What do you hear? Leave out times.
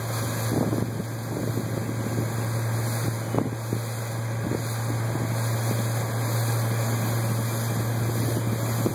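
Motorboat engine running steadily at towing speed, a low drone heard from aboard, with wind buffeting the microphone and the churn of the boat's wake.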